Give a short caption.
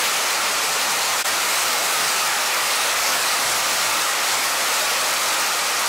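Heavy rain falling, a loud, steady hiss.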